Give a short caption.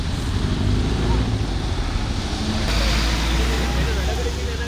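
Road traffic passing on a wet road, tyres hissing.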